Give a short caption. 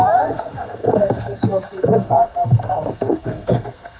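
Indistinct talking in the background, not clear enough to make out, with short knocks and rustles of a stiff paper bag being picked up and handled.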